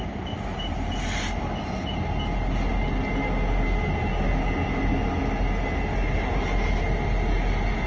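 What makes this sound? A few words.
diesel locomotive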